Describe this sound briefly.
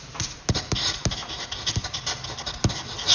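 Handwriting on paper, the writing tip scratching in quick, irregular strokes.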